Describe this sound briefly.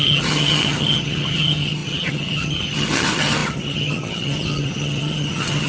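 Steady chorus of insects and frogs, a continuous high-pitched trilling, opening with a brief low-pitched sound.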